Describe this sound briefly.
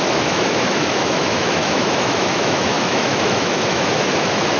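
Fast-flowing river rushing over rocks and small rapids: a steady, even rush of water that does not change.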